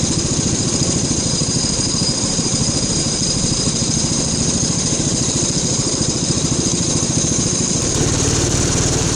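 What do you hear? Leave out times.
Go-kart engine running steadily, close to the microphone.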